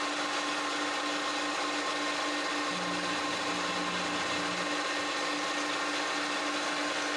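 Optimum MB4 geared mill-drill running, its end mill taking a light surfacing cut on an aluminium pillar-block casting. It makes a steady whine, and a lower hum joins about two and a half seconds in and drops out about two seconds later.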